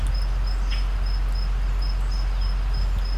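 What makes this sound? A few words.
reversing alarm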